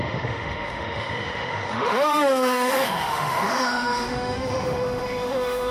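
RC speed boat's motor running at high revs with a steady whine. The pitch swoops up, down and up again and is loudest between about one and a half and three and a half seconds in, as the boat turns and throws spray, then holds steady and high.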